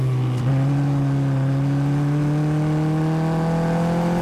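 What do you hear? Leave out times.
Formula F race car engine heard onboard.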